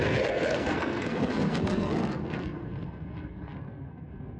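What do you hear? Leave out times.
Eurofighter Typhoon's twin EJ200 turbofans as the jet flies overhead.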